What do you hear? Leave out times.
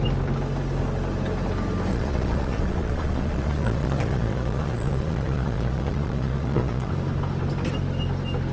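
Small crawler bulldozer's engine running steadily under load, with the clatter of its steel tracks and the scrape of its blade pushing dirt and brush.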